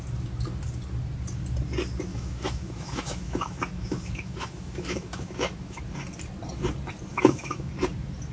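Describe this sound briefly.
A person chewing a bite of chicken sandwich, faint.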